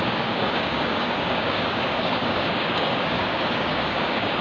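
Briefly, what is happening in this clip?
Heavy rain falling steadily on a paved yard and garden leaves: a dense, even hiss of drops that is fairly loud.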